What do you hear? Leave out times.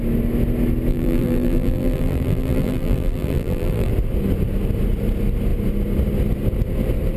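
2003 BMW 330i's 3.0-litre inline-six engine, heard inside the cabin over a heavy drone of road noise, revving under hard driving; its pitch repeatedly climbs and drops back as the car is driven through gears and corners.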